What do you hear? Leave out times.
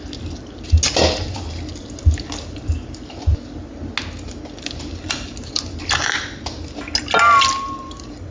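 Kitchen cooking sounds in a wok: kitchen scissors snip kimchi and utensils clink.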